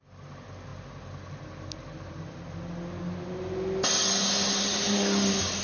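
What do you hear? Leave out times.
Air Lift air suspension on a Lexus RC350 venting air from its bags as the car lowers.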